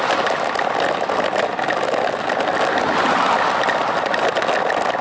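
Steady rushing of wind and road noise on a bicycle-mounted camera's microphone while riding along at about 20 km/h.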